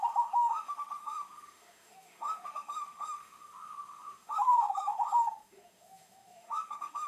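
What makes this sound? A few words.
zebra dove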